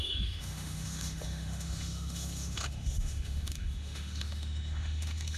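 A low, steady motor hum that starts about half a second in, with faint sloshing of water and a few light clicks.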